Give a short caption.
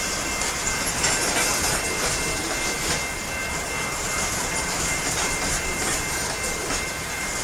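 Canadian Pacific freight train rolling through a level crossing.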